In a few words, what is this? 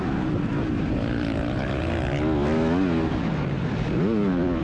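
dirt bike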